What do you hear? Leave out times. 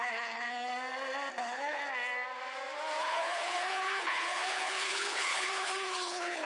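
Suzuki motorcycle engine in a Fiat 126 slalom racer, revving hard. The revs rise and fall over and over as the car accelerates and brakes between cones.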